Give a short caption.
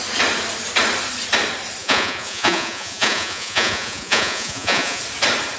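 Compressed-air blow gun hissing as it blows dust out of a car's pleated air filter.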